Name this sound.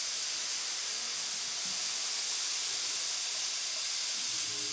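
percussion ensemble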